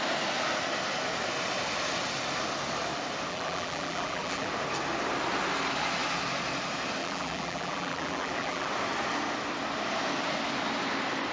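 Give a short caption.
Diesel engine of a 1987 Isuzu P-LV314N route bus, its 6QA2 engine, running as the bus moves along the street, mixed with the noise of road traffic. The level swells a few times.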